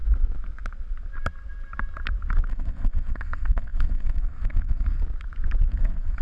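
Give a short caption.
Mountain bike riding fast down a wet dirt trail, heard from a camera on the rider: constant wind rumble on the microphone, a steady hiss of tyres on wet dirt, and a dense run of knocks and rattles as the bike goes over roots, rocks and ruts.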